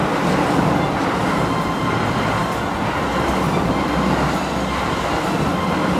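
Keio 7000-series electric commuter train running through a station at speed, close by. It gives a steady, loud noise of wheels on rail with faint regular ticks.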